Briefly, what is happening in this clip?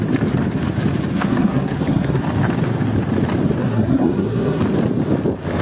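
Wind buffeting the microphone on the move, a steady low rushing rumble that holds throughout as the camera keeps pace with a racing bullock cart on a dirt road.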